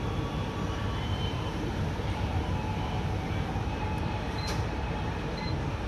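Steady low rumble of printing-press machinery, with one short click about three-quarters of the way through.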